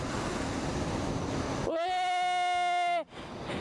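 Wind rushing over the microphone while riding an electric motorcycle, with no engine sound under it. About two seconds in, a loud tone held on one steady pitch cuts in over the wind for just over a second.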